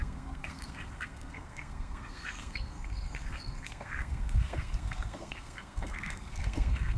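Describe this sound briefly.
Mallard ducks quacking, many short calls in quick runs.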